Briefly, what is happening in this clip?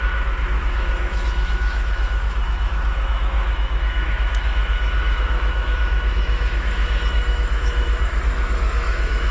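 Diesel locomotive engines running steadily, a continuous low throb with a faint steady high whine over it.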